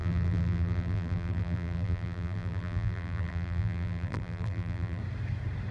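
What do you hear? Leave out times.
Freight train passing.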